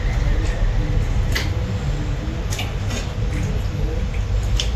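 Metal spoon stirring and scooping thick curry sauce in a cooking pot: soft squelching of the sauce and a few light clicks of the spoon against the pot, over a steady low hum.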